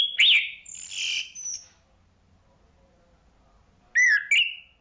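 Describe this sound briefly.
Orange-headed thrush singing.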